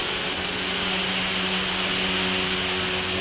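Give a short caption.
Blade mCP X BL micro RC helicopter in flight, its brushless motors and rotors making a loud, steady whine with high tones that waver slightly, heard through a camera mounted on the helicopter.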